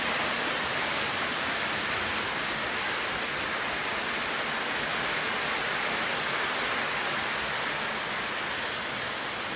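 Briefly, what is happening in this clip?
Several three-rail O gauge model trains rolling around a curve of metal track: a steady rolling rumble and hiss of wheels on the rails with a faint motor hum, swelling as the trains pass close.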